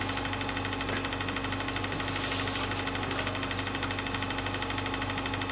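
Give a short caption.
Film projector running: a steady motor hum and whir.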